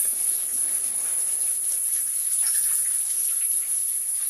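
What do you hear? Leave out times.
Water spraying from a handheld shower head over a kitten in a bathtub.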